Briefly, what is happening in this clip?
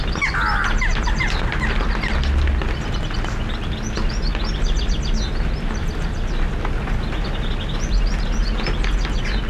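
Small birds chirping and twittering over a steady low rumble.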